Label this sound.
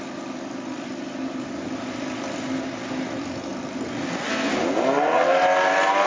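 motorcycle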